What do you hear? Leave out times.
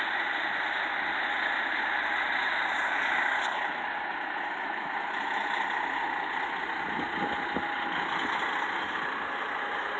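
Semi truck's diesel engine running as the tractor-trailer rolls slowly out of the wash bay, growing gradually quieter as it pulls away, with a steady high whine over the engine.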